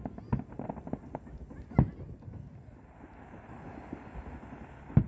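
Fireworks going off: a quick string of bangs and pops in the first second and a half, a loud bang at about two seconds, a steady hiss from about three seconds, and another loud bang near the end.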